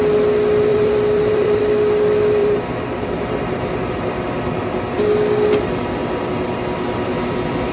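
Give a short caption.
Warner & Swasey 5A saddle turret lathe running.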